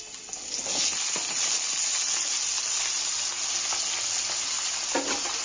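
Diced raw potatoes tipped into hot mustard oil in a kadhai: the oil's quieter sizzle jumps to a loud, steady sizzle about a second in, with a couple of short scrapes near the end.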